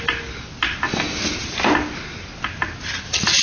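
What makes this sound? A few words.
aerosol spray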